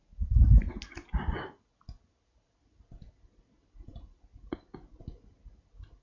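A low thump and rustle of someone moving close to the microphone about half a second in, then a few faint, scattered clicks.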